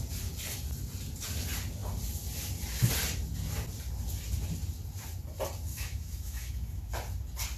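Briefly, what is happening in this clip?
A protective wrap being pulled off a floor-standing speaker, rustling and crinkling in irregular bursts.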